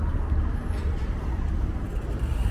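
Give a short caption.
City street traffic noise.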